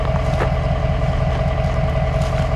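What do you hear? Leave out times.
Truck engine running steadily, with a steady whine over the low engine drone and a few light ticks.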